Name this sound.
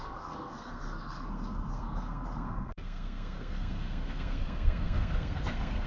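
birds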